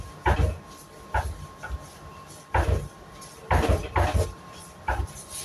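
Irregular dull knocks and thumps, about eight of them, from dough being rolled and pressed by hand on a wooden cutting board, the board knocking against the table.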